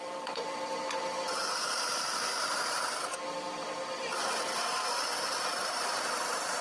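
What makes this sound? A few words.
woodworking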